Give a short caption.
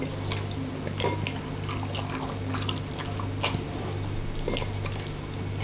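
Beagle eating from a plate on the floor: wet licking and chewing with small clicks of teeth against the plate, and a few sharper knocks.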